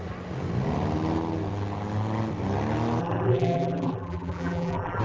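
Compact demolition derby cars' engines revving hard under load, their pitch climbing and falling over a second or two at a time as the cars push against each other in the mud. A brief squeal comes about four seconds in.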